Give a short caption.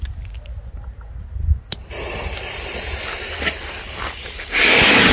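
A firework rocket's fuse sputters and hisses with a click as it catches.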